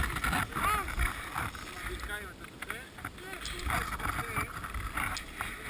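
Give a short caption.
Skis scraping and hissing over packed snow.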